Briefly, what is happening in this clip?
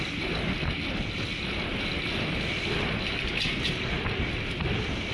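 Wind buffeting the microphone of a road bike rider at about 20 to 30 km/h, over a steady rumble of tyres on asphalt, with scattered light clicks.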